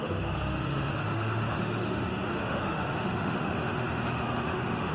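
New Holland TL75E tractor's diesel engine running steadily, loud. Its low engine note grows stronger just after the start and then holds even.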